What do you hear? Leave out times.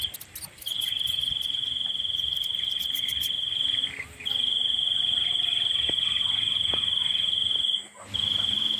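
Insect trilling.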